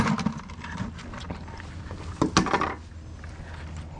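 Clatter of steel crab tongs and a blue crab dropped into a bucket. A few sharp knocks and scrapes of handling follow about two and a half seconds in.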